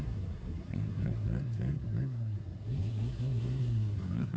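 Off-road vehicle engine revving in repeated short throttle bursts, its pitch rising and falling, with a steadier stretch about three seconds in before more revs near the end.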